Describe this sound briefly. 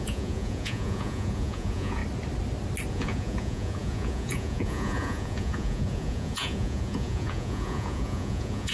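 A person chewing a sugar-coated Non Stop chocolate candy, faint soft chewing broken by a few sharp crunches.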